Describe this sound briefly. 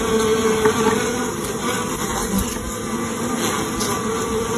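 A crowded colony of honey bees in a nuc box buzzing: a steady hum of many wings whose pitches waver and overlap, with a couple of brief taps.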